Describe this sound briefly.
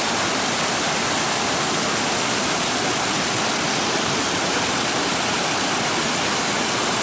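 Whitewater of a rocky mountain creek rushing over boulders.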